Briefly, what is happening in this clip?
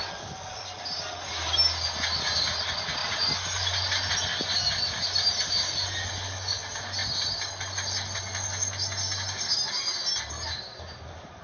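Crawler tractor's engine running steadily under load as it pulls a deep plow, with the steel tracks clattering and squealing.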